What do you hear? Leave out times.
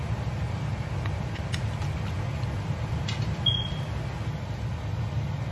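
A steady low mechanical hum.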